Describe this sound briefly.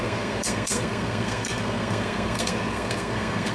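Opened asari clams being lifted out of a simmering pan with chopsticks and dropped into a metal bowl: sharp clinks of shell and chopstick on metal at irregular intervals, over a steady low hum.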